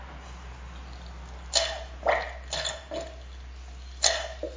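KTM fork damper cartridge being bled by hand, the damper rod stroked up and down through the fork oil. It gives about six short liquid sounds, each under a second apart, from about two seconds in.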